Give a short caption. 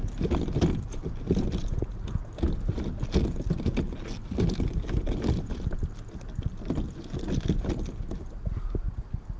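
A freshly netted cobia thrashing in the landing net on a kayak: irregular splashing and knocking against the hull.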